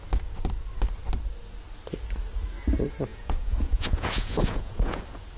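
Aari hook needle piercing embroidery fabric and drawing thread through while stitching on beads: a run of irregular sharp clicks and taps, with a short scratchy rustle of thread pulled through about four seconds in.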